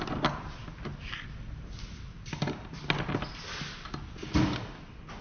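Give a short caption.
Irregular metallic clinks and knocks of a wrench being worked against a metal measuring fixture mounted on a manual transmission, a few of them sharper than the rest.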